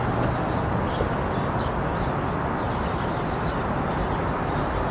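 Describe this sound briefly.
Steady background hum with small birds chirping over it throughout.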